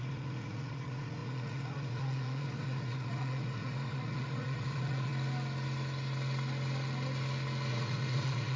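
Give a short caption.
Case IH tractor's diesel engine running flat out under full load while pulling the brake sled.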